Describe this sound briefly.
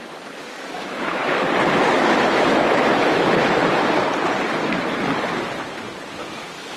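Wind and sea water rushing past a sailboat under sail, with wind buffeting the microphone; the rush swells and eases in long surges.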